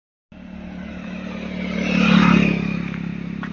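A motor vehicle engine running, its sound swelling to a peak about two seconds in and then fading, as a vehicle passes by on the road.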